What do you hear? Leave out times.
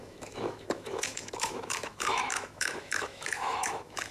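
Crisp, hollow panipuri shells being cracked open and crunched while being eaten, with chewing between many short, sharp crackles.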